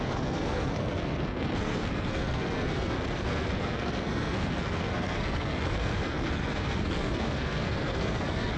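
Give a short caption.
Wind rushing over a microphone held out of the window of a moving passenger train, over the train's steady rumble as it runs along the track.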